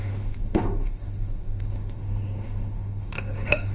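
A few light clicks and clinks of chopsticks and a spoon being picked up and knocking against a glass bowl of noodle soup, the two sharpest near the end, over a low steady hum.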